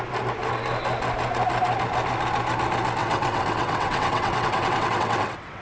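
Sewing machine stitching at speed, a fast even rattle over a steady low hum, which cuts off abruptly near the end.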